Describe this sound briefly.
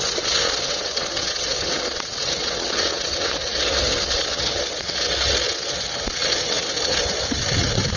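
Electric arc welding on the steel axle housing of a dump truck: a steady crackling sizzle from the arc as a bead is laid along the repair.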